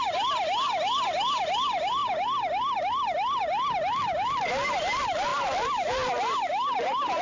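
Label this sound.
police siren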